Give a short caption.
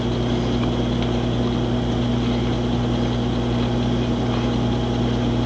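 A steady low hum with several fixed tones, from a running appliance or electrical noise in a small kitchen. It does not change throughout, and there are a few faint ticks.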